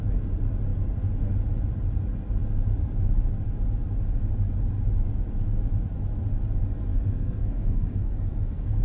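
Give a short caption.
Steady low rumble of a moving car's engine and tyres, heard from inside the cabin while driving at a constant speed.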